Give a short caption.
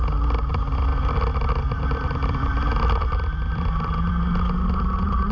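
Racing go-kart engines running hard, their pitch rising as they accelerate and dropping off as they slow for corners, several times over, above a steady heavy low rumble.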